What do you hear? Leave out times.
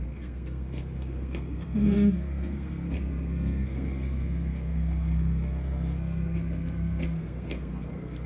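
Close-up eating sounds: chewing and small wet mouth clicks as rice and raw leafy greens are eaten by hand.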